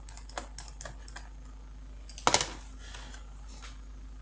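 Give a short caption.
Small metallic clicks and ticks of a screwdriver working screws out of a laptop's heatsink, some in quick runs.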